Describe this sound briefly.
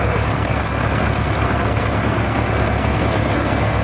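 Diesel tractor engine running steadily while driving a paddy thresher, with the engine and the threshing machine running together in an even, unbroken beat.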